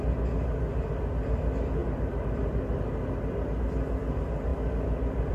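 Tugboat's diesel engines running, a steady deep drone heard inside the wheelhouse.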